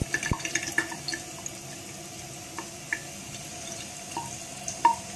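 Thin stream of water running from a bathroom sink faucet into the basin, a steady hiss with irregular small plinks and drips as a cat laps at the stream; a sharper plink about four and a half seconds in.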